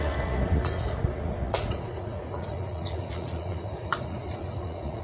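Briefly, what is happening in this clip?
Tableware at a meal: scattered light clinks and taps of plates and cutlery, about eight in all.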